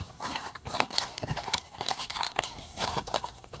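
Cardboard box flaps and paper sheets rustling and crinkling as they are handled, with many irregular small clicks and scrapes.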